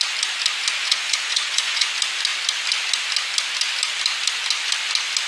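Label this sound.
kitchen timer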